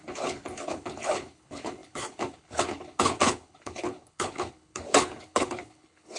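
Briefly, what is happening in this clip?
A steel spoon stirring and scraping chili powder mixed with oil around a metal kadhai, in irregular scrapes and clinks of metal on metal.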